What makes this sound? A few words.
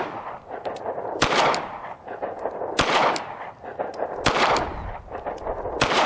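pistol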